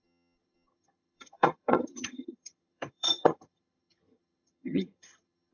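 A few short clicks and clinks from kitchen items being handled, one with a brief high ring like metal or glass being tapped, heard through a video-call connection that cuts the sound to silence between noises.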